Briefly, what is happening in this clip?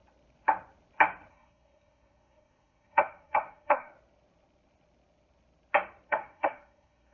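Knife chopping peeled apple on a wooden cutting board: nine sharp knocks in groups of two, three and three.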